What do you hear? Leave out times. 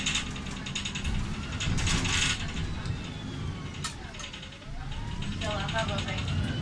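Inside a MAN NL313 CNG city bus on the move: the low rumble of its natural-gas engine and the road, with interior fittings rattling and clicking. Whining tones dip down and rise back up in pitch a few times.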